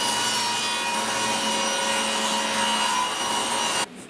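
A power saw cutting wood: a steady hiss with a constant whine for about four seconds, starting and stopping abruptly.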